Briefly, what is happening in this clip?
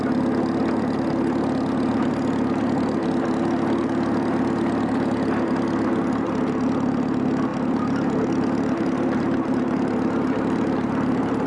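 Engine of a miniature railway locomotive running steadily as it hauls the passenger train along the track, a constant drone with no change in speed.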